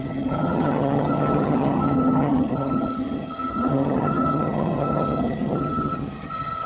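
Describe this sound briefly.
An Alstom metro train rolls slowly past.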